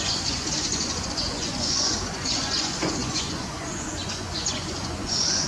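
High-pitched chirping of small birds, several short irregular chirps a second over a faint steady outdoor hum.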